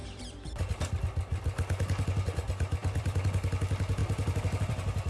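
Motorcycle engine running while riding, a loud, rapid and even pulsing over a low steady hum, starting about a second in.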